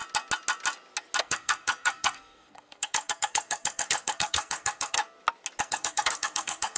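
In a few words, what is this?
mallet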